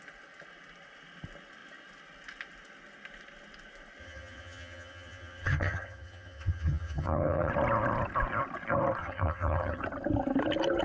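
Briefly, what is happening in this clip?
Water sloshing and gurgling around an underwater camera housing as a spearfisher swims.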